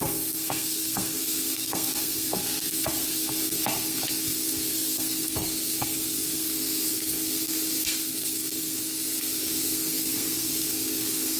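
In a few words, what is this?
frying food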